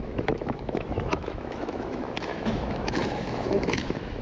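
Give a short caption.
Inline hockey skate wheels rolling over plastic sport-court tiles, a steady rumble with many scattered clicks and knocks from the stick and puck.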